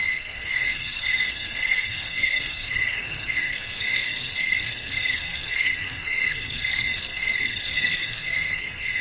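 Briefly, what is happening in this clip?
Night insect chorus, several insects calling at once in overlapping pulsing trills at different pitches, some high and some lower, running steadily.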